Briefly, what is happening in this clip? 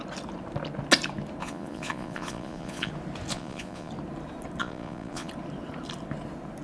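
Close-up chewing and crunching of dahi puri, crisp fried puri shells filled with potato, chutneys, yogurt and sev, with scattered crisp bites throughout.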